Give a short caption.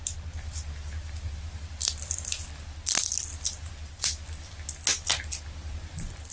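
Silicone dice molds being flexed and peeled off cured resin dice: irregular crisp crackles and clicks as the silicone lets go of the resin, with a few denser bursts of crackling.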